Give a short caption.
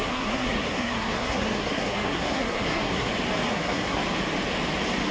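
Kolkata Metro train at a station platform: a steady, unbroken rumbling hum.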